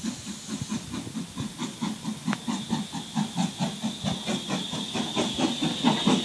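GWR Manor class 4-6-0 steam locomotive running through a station, its exhaust chuffing in a quick, even rhythm that grows louder as it draws near and passes, with a high steady note building near the end.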